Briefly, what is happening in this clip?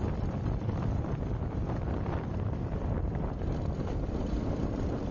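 Steady rush of wind on the microphone of a moving vehicle, over a continuous low road rumble, unchanging throughout.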